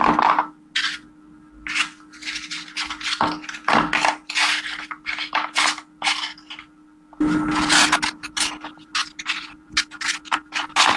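Folded paper origami diamonds being handled and set on a table: irregular crisp rustling and crinkling of stiff paper with light taps, over a faint steady low hum.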